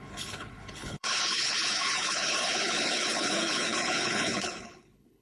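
Electric mixer grinder (mixie) running at speed, blending a liquid mix of paan leaves, milk and cream, with a steady whirr. It is switched off with a click near the end and dies away within half a second. A second of faint handling noise comes before it.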